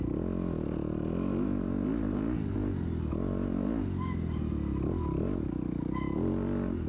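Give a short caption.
Dirt bike engine heard up close from onboard, revving up and falling off again and again as the rider works the throttle and gears. Sharp knocks and clatter from the bike over rough ground are mixed in.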